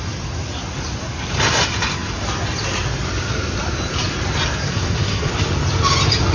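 Street traffic: a steady low engine rumble, with a few short clatters.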